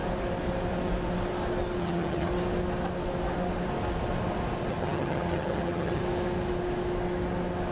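Steady roar of rushing air from a vertical wind tunnel's fans, with a constant low machine hum underneath.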